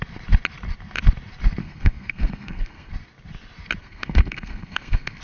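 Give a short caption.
Running footsteps on dry leaf litter and twigs, heard through a chest-mounted camera.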